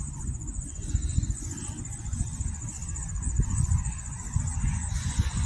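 Insects trilling: a steady, rapid high-pitched pulsing. Underneath is a low, gusting rumble on the microphone that swells near the end.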